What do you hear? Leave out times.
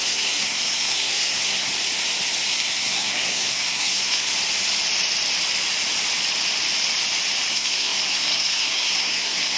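Lake water overflowing a long stone weir and pouring down its rock face in broad, shallow sheets: a steady, loud rushing of falling water.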